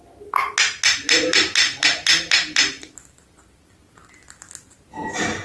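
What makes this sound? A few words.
parrot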